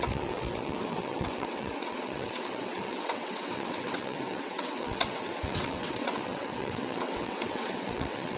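Rain on a window pane: a steady hiss with many small drop ticks scattered through it.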